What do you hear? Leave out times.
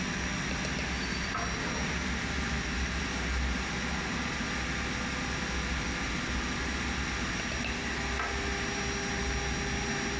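Semi-automatic powder auger filling machine running.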